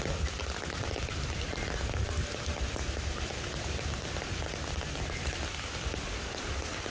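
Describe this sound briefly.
Steady rain falling: a constant hiss of rain with many sharp ticks of single drops landing close by.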